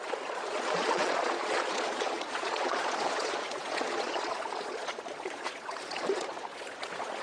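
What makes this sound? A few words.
running water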